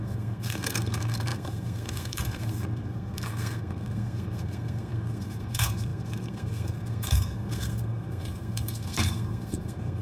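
Stainless steel orthodontic instrument cassette being handled and opened, giving several sharp metallic clicks and clinks, the loudest about six seconds in, with softer rustling of a sterile instrument pouch in between.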